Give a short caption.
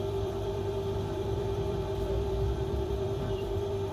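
Steady mechanical hum with a constant mid-pitched drone over a low rumble, unchanging throughout.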